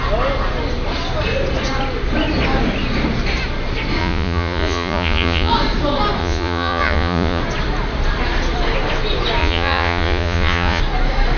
Paiwan tribe, traffic sound, Birds sound